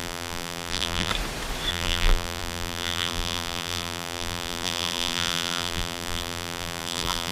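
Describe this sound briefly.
Water splashing and lapping around a kayak as a hooked fish thrashes at the surface, with a few short sharp ticks and splashes.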